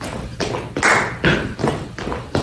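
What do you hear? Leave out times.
Shoes stepping and tapping on a hardwood floor as two people dance a grapevine step: a run of short knocks.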